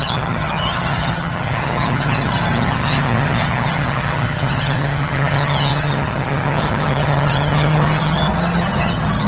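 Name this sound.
model aircraft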